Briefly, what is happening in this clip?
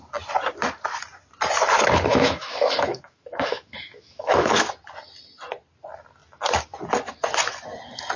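Hands handling and opening a small cardboard display box for a model car: irregular rubbing, scraping and clicks of the packaging, in uneven bursts with short gaps.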